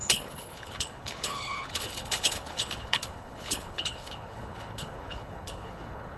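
Chain-link fence gate and its metal latch rattling and clanking as the gate is opened, a quick run of sharp metallic clicks and clanks, some briefly ringing. The clanks stop about four seconds in, leaving a steady background hiss.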